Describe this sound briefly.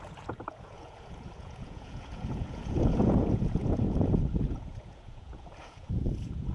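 Water noise from a kayak being paddled down a shallow river.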